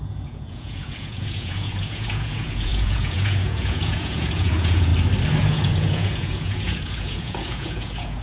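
Kitchen tap turned on about a second in, water running from the faucet and splashing into the sink as cups are rinsed under it. A low rumble swells in the middle and is loudest about five seconds in.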